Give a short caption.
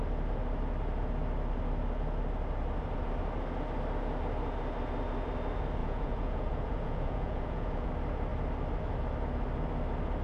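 Steady, loud drone of heavy machinery running.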